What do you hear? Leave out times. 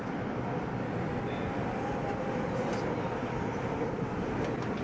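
Meijo Line subway train heard from inside the cab, slowing to a stop at a station platform, with steady running and cab noise throughout.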